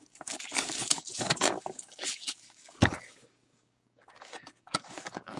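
Crackling and tearing of packaging as a trading-card hobby box is opened by hand. About two and a half seconds in there is a single thump as the box is set down on the table, followed later by a few soft rustles.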